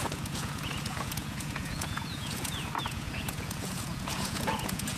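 Outdoor ambience: scattered light clicks and knocks over a steady low hum, with a bird giving a few short chirps about two to three seconds in.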